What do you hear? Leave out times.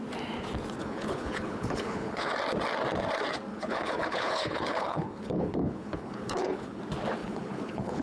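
Brush sweeping bee-hive debris off a Varroa monitoring board in a few strokes.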